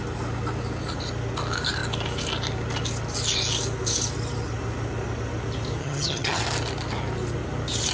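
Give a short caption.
Oral suctioning of a child's mouth with a thin suction catheter: short slurping hisses of suction come several times, over a steady machine hum.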